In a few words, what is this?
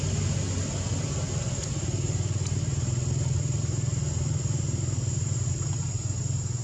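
engine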